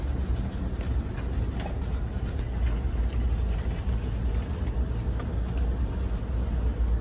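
Shopping cart rolling over a hard store floor: a steady low rumble from the wheels, with faint rattling clicks and creaks from the wire basket.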